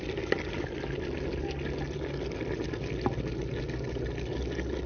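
Potato and radish-pod curry boiling in a clay cooking pot, a steady bubbling hiss with scattered small pops.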